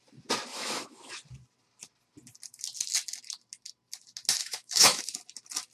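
Foil wrapper of a Bowman Sterling baseball card pack crinkling and being torn open by hand, in several short rustling bursts, the loudest about four and a half seconds in.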